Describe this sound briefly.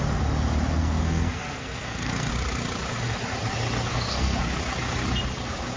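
Motorcycle engine running while riding through town traffic, under a steady rush of wind and road noise.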